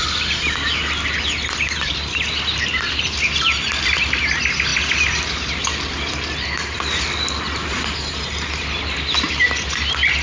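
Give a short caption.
Small birds chirping and singing, many short calls and trills overlapping.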